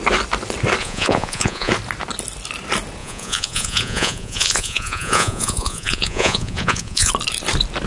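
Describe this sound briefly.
Close-miked eating of juicy apple slices: crisp bites and crunching chews, heard as many sharp, irregular crunches.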